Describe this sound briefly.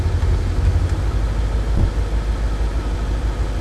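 BMW F10 550xi's twin-turbo V8 through a custom 3-inch exhaust, driving up.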